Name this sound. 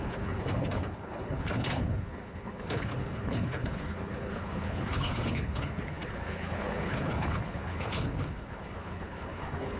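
tow truck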